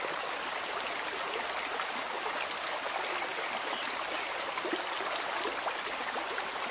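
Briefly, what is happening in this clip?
Shallow forest stream running steadily over rocks and boulders.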